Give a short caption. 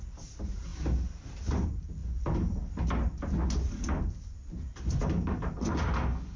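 Wooden shelf boards being stacked and slid into a cargo trailer: a string of hollow wooden knocks and thuds.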